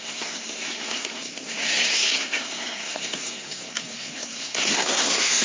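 Maize leaves rustling and scraping as someone pushes through standing corn plants. There are two loud swishes, a short one about one and a half seconds in and a longer one about four and a half seconds in.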